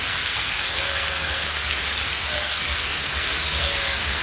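Many thin jets of water from a wall fountain's overhead pipe splashing steadily onto the stone and into the basin, a rain-like hiss that grows louder and brighter near the end.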